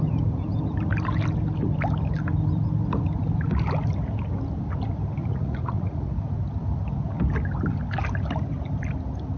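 Small waves lapping against a small boat's hull, with irregular little splashes over a steady low hum.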